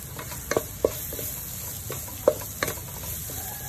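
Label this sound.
frying food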